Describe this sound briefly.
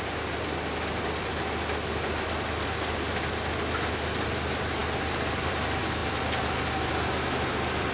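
New Holland TX36 combine harvester threshing wheat, its engine and threshing machinery running steadily and growing gradually louder as it comes closer.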